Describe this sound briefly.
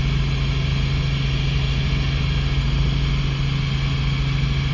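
Helicopter in steady cruise flight heard from inside the cockpit: a loud, unchanging drone of engine and rotor with a strong low hum.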